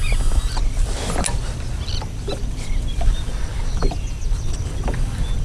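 Ambience on open water: a low steady rumble, faint scattered chirps and ticks, and one sharp click about a second in.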